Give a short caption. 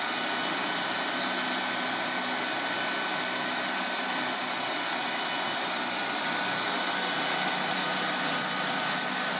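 Sawmill running steadily while cutting a log.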